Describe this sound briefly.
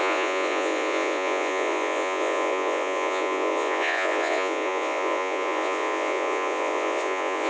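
JCB backhoe loader at work, its machinery giving a steady mechanical rattle, with a few louder knocks and clatters as the bucket digs and dumps soil into a tractor trolley.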